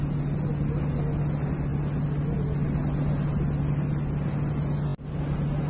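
Steady low engine hum of a river passenger launch, heard on board, with wind and water noise over it. The sound cuts out for an instant about four and a half seconds in, then the same hum carries on.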